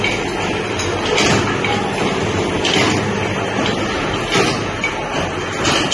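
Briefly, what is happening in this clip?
Haleem mixing machine running.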